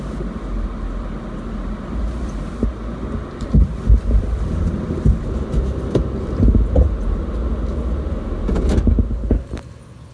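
Toyota 4Runner TRD Off-Road's 4.0-litre V6 pulling under load up a steep dirt climb, heard from inside the cabin as a steady low rumble. There are loud knocks and thumps from the body and suspension over the rough ground, the loudest about four seconds in. The rumble cuts off abruptly near the end.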